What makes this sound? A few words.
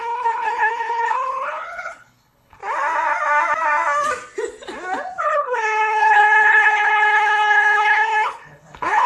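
dog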